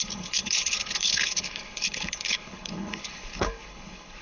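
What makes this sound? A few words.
climbing gear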